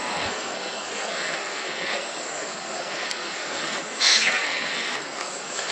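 Steady drone of insects in the bush, with one short, sharper high call about three and a half seconds in.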